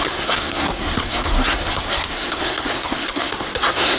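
Close-up mouth sounds of a person eating roasted chicken by hand: wet chewing clicks and lip smacks, about three a second, uneven.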